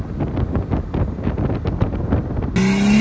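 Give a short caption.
Mercedes-Benz OM603 turbodiesel straight-six with a Holset HY35 turbo, heard from inside the cabin.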